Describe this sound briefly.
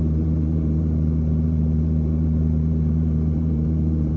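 A propeller airplane's engine and propeller droning steadily in flight, heard inside the cabin.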